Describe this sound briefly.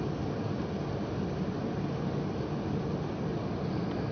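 Steady cabin roar of an Airbus A380 on approach: engine and airflow noise heard from inside the passenger cabin.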